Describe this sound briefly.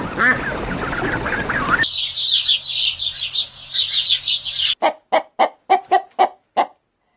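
Bird calls in several abruptly spliced segments: first a burst of mixed calls.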